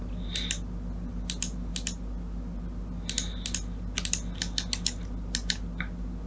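Irregular clicks of a computer keyboard and mouse, many coming in quick pairs, over a steady low electrical hum.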